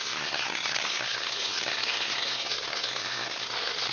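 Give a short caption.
Cabin sound of a single-engine light aircraft in flight: the propeller engine drones steadily under a loud rush of airflow.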